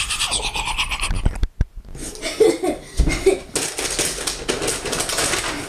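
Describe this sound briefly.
Rustling and crinkling of a banana costume and its plastic bag being handled, with a child giggling.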